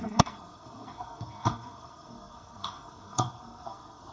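A few sharp clicks and knocks: two close together at the start, then single ones spread about a second apart, over faint background noise.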